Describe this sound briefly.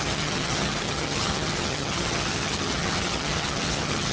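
Waterfall: water pouring over rocks in a steady, full rush.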